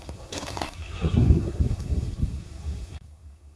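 Footsteps crunching on gravel and handling noises as the Jeep's hood is opened, with a few sharp clicks under half a second in and a short squeak about half a second in.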